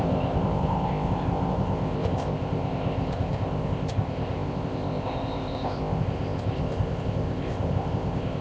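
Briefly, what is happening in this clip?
Taiwan High Speed Rail 700T train running at high speed, heard from inside the passenger car: a steady rumble and rush of wheel, track and wind noise with a constant low hum underneath.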